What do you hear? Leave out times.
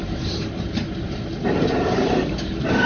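Railway platform noise: a steady low rumble under passing voices and suitcases being wheeled along.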